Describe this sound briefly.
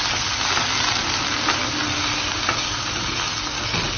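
Margarine sizzling as it melts in a hot stainless-steel pan.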